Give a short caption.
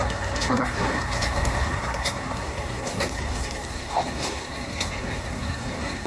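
African geese honking.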